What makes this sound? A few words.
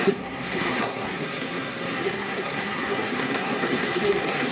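bowling machine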